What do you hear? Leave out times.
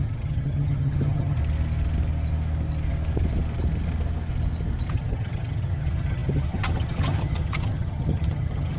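Jeep Wrangler engine running at low speed on a rough dirt track, heard from inside the cabin, its hum swelling and easing, with occasional short knocks and rattles from the vehicle over bumps.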